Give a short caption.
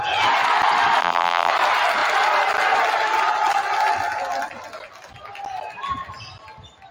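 Gym crowd cheering a basket.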